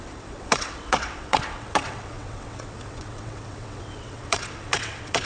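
A wooden baton striking the spine of a SOG Vulcan folding knife to drive its blade down through a branch, seven sharp knocks in two quick runs, four and then three, about 0.4 s apart.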